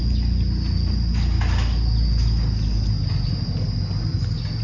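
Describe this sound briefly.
Cat eating rice off a plastic plate: soft chewing and smacking.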